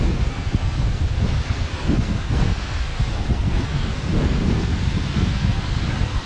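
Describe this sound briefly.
Wind buffeting the microphone in uneven gusts, a loud low rumble that rises and falls throughout, over a fainter hiss of wind and leaves.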